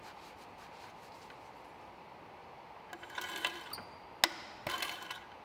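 Oil dipstick scraping as it slides through its guide tube about three seconds in, a sharp click as it seats, then a second scrape as it is pulled back out to read the oil level.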